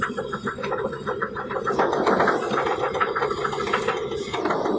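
Kobelco excavator's diesel engine running steadily, heard from inside the cab, with a fast, even mechanical ticking over the drone.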